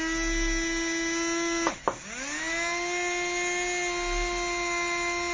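Small brushed DC motor driven at 60% speed by an L298N motor driver, running with a steady whine. About one and a half seconds in, it slows sharply, reverses direction from counterclockwise to clockwise, and spins back up to the same steady whine.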